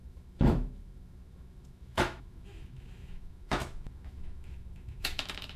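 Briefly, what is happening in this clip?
A series of separate knocks and clicks as hard items (a radio transmitter, plastic epoxy bottles, small servo boxes) are set down one at a time on a cutting mat.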